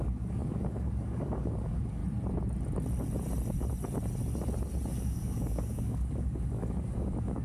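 Wind buffeting the microphone of a camera riding along at cycling speed: a steady low rumble, with a higher hiss joining for about three seconds in the middle.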